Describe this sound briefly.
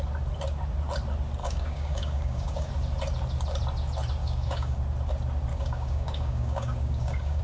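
A dog lapping milk from a stainless steel bowl: a steady run of quick wet laps and tongue clicks, over a constant low hum.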